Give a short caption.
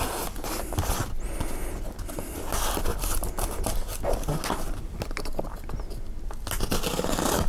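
A folding pocket knife slitting the packing tape on a small cardboard box, with tape tearing and cardboard flaps being pulled open. Irregular clicks and scrapes.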